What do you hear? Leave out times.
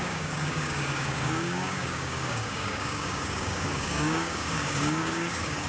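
Snowmobile's two-stroke engine running under way along a trail, its pitch climbing and dropping again and again as the throttle is opened and eased off.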